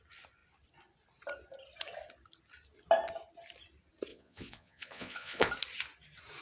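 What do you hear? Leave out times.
A toddler eating from a stainless steel bowl: scattered sharp clicks of a spoon on the steel and chewing, with a couple of short vocal sounds from the child.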